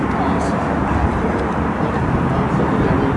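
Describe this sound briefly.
Outdoor football training ambience: indistinct voices over a steady rumble.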